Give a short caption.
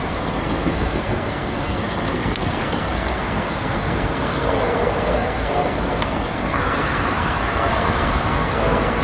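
Outdoor street ambience: a steady low rumble of traffic.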